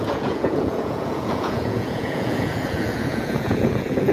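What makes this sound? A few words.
train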